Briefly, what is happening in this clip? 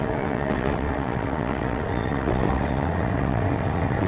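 Interior running sound of a Hi-Mo 330-700 diesel railcar under way: a steady drone from the underfloor diesel engine mixed with wheel-on-rail rumble.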